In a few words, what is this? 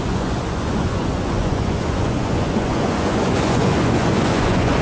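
ocean waves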